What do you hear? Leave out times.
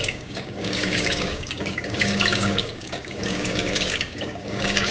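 2001 Simpson Esprit 550 washer agitating a full load in water.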